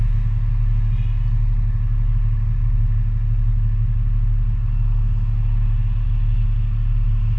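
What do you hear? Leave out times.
Steady low rumble and hum of a car heard from inside its cabin while driving slowly in traffic, engine and road noise unchanging.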